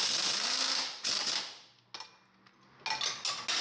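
Cordless drill driving a socket to back out a quad bike's engine-mount bolt: it runs with a brief pause just after the start, stops about half a second in, then gives one short final burst. A few sharp knocks near the end.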